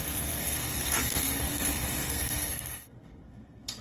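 Picanha steaks sizzling on a charcoal grill grate over glowing coals: a steady hiss with occasional faint crackles. It cuts off about three seconds in, leaving quiet room tone and a single click.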